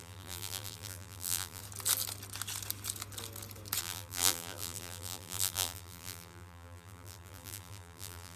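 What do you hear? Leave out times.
Foil wrapper of a Panini Mosaic trading-card pack being torn open and crinkled by hand: a string of crackling rips.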